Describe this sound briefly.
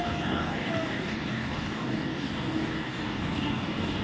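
Large mining haul trucks driving past with a steady, heavy diesel engine rumble.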